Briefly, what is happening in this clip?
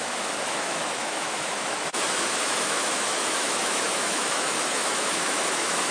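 Mountain stream rushing over rocks and small cascades.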